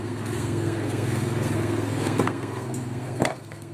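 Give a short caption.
Cardboard box of a tripod being torn and pulled open by hand.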